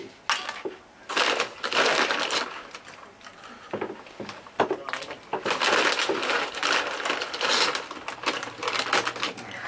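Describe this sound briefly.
Crinkling of a foil snack-chip bag as a hand rummages in it, in three main spells of rustling with small crackles between.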